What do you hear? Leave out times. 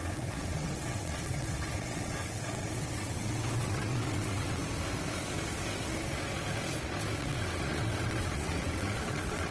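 Compressed-air paint spray gun hissing steadily over a low, steady machine rumble.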